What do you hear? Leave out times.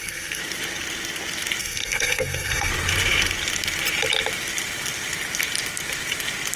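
Underwater ambience heard through a GoPro's waterproof housing: a steady fine crackling.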